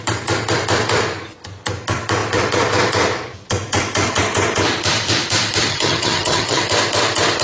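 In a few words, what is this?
hammer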